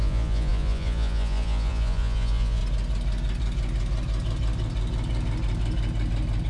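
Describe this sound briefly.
Cadillac V8 engine in a 1939 Dodge tow truck, idling steadily.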